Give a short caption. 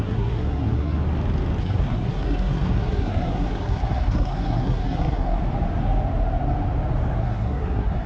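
Small truck's engine idling, a steady low rumble, with street traffic around it.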